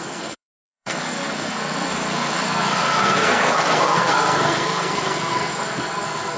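A vehicle passing: a rushing noise that swells to a peak about three and a half seconds in and fades away, over a steady background hiss with a thin high steady tone. The sound cuts out completely for about half a second about half a second in.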